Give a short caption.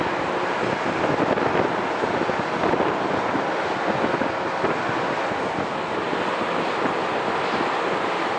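Loram rail grinder train at work: a loud, steady, harsh grinding of the grinding stones against the rail.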